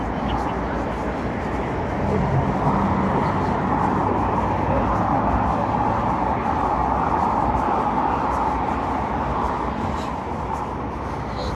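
Steady drone of a diesel bus engine idling, swelling a little for most of the stretch and easing again near the end.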